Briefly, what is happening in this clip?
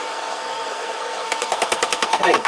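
Chisel struck with a rubber mallet, cleaning out bowtie recesses in a wooden slab: short bursts of fast, evenly spaced blows with pauses between.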